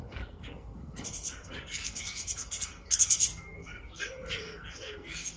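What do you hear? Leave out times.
Garden songbirds chirping and chattering in a dense, busy chorus that comes in bursts with short pauses.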